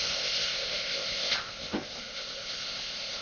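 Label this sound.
frying, peeling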